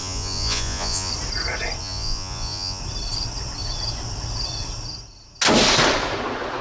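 Insects chirping in a steady rhythm, then, about two-thirds of the way in, a single loud gunshot fired at a feeding doe, its report dying away over about a second and a half.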